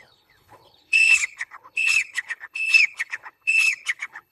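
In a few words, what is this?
grey francolin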